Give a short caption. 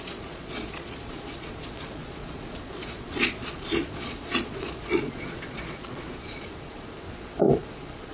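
Hands working chocolate tart dough on baking paper: soft brushing of flour across the dough and rustling and peeling of the paper.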